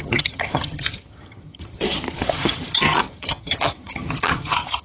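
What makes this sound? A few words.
raw seafood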